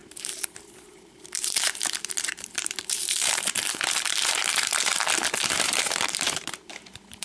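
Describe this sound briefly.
Wrapper of a 1991 Topps Stadium Club baseball card pack torn open and crumpled.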